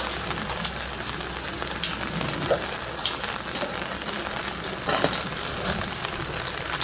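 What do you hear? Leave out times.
Light rain falling: a steady hiss with many separate drips ticking.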